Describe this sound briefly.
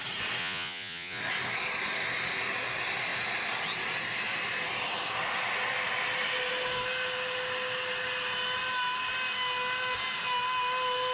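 Makita trim router cutting a bowtie recess in wood through a template, over a steady rushing noise.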